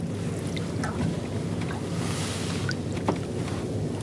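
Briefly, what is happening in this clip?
Kayak paddle strokes through calm water.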